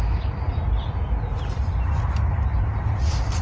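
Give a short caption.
Gloved hands working sealing paste onto a concrete wall.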